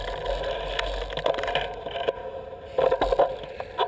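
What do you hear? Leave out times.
Bicycle ridden along a tarmac road: tyre noise and wind rumble on the bike-mounted camera, with frequent irregular rattles and knocks from the bike over the road surface.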